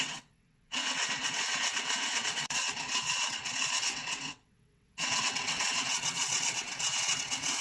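Small DC toy motor whirring as it drives a laser-cut wooden gear train, the wooden teeth rattling as they mesh. The sound cuts off abruptly twice for about half a second and starts again.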